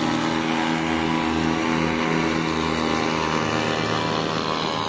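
Paramotor engine and propeller running at steady power, a constant even drone.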